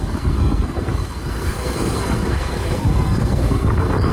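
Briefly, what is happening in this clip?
Wind buffeting the microphone on a moving motor scooter or motorbike, a loud steady low rumble with the ride's engine and road noise beneath it.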